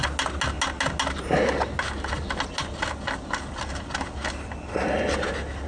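A quick run of light metallic clicks for about a second and a half, then scattered clinks and a short rustle near the end, as a bolt and nut under a car are worked by hand.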